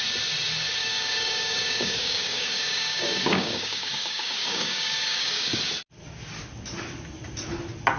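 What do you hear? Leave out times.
Sharp, irregular metal clicks and knocks from a sewing machine head as its parts are fitted and adjusted by hand.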